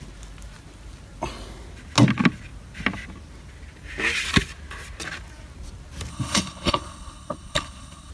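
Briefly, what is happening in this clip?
Sparse clicks and knocks from a plastic bottle being handled and tipped over potted plants.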